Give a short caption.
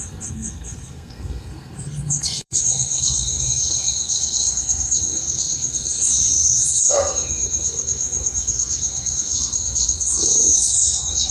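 High-pitched chirping of birds and insects.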